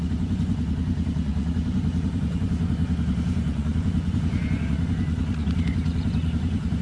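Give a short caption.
Quad bike engine idling steadily with an even low throb.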